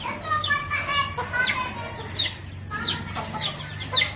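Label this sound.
chicken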